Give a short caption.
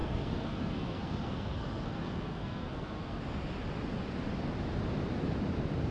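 Ocean surf breaking and washing up a beach in a steady rush of noise, with wind buffeting the microphone.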